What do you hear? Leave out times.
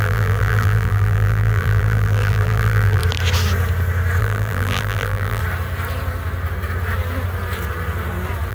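Honeybees buzzing steadily at a hive entrance as they fly in and out, over a continuous low hum.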